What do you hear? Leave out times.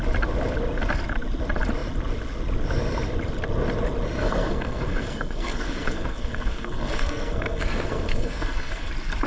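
Water lapping and slapping against the hull of a small wooden outrigger fishing boat, steady throughout, with scattered light knocks and clicks on the boat.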